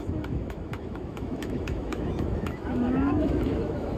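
A steady outdoor background rush with scattered faint clicks, and a short voice sound about three seconds in.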